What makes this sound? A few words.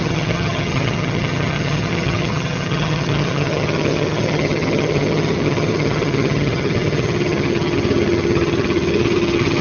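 motorcycle engine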